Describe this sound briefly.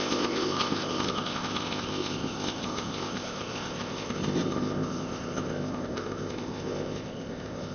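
Tenshodo brass HO-scale model of a JGR Neilson D9 4-4-0 steam locomotive running on track, its small electric motor and gears making a steady whir.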